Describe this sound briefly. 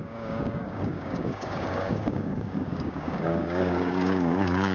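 Peugeot 107 rally car engines revving hard on a gravel stage.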